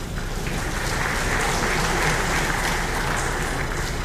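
Audience applauding, fairly faint: it swells about half a second in and tapers off toward the end.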